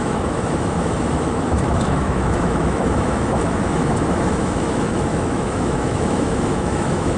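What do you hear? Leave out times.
Steady road noise inside a car's cabin at highway speed, the even rush of tyres and wind.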